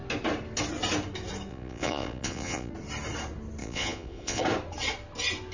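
Metal cookware and a spoon clattering at the stove: a string of sharp, irregular clinks and scrapes against a wok and pot as payesh is stirred and the pans are handled.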